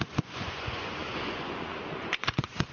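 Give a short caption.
Aerial firework shells bursting in clusters of sharp bangs, one after another, over a steady hiss.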